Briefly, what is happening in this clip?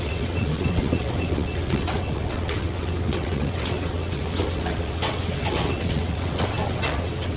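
Fishing boat's engine running steadily at sea, with scattered knocks and clatter. A faint rapid beeping comes and goes.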